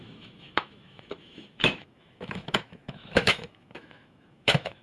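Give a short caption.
Single-serve pod coffee maker being loaded and started: a series of clicks and clunks from handling the machine.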